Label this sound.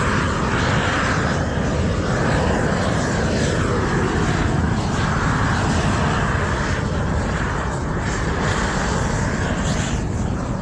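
gas torch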